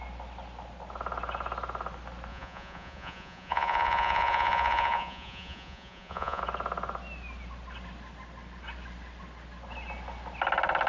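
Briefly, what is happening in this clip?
Great spotted woodpecker drumming on a tree trunk.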